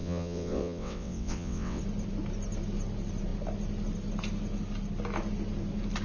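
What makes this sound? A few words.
soaking clay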